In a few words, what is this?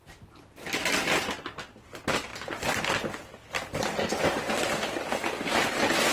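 paper packaging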